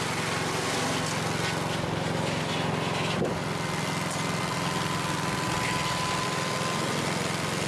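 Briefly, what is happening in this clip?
The engine of a mobile dimension sawmill running steadily.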